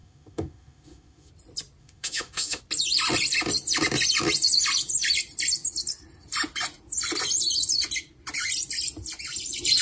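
Hard plastic of a CGC slab's inner well being split open along its top edge with a hand tool. A few sharp clicks come first, then a long, high scraping and crackling as the tool runs along the seam.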